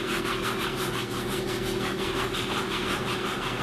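Soft-bristle hand brush scrubbing a wet canvas convertible top with all-purpose cleaner, in quick repeated scratchy strokes, about six a second, over a steady low machine hum.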